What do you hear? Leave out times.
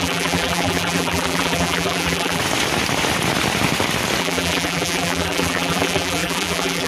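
Heavy rain pouring steadily.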